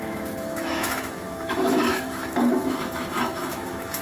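Egg dosa cooking on a hot cast-iron tawa, with a faint, steady sizzle.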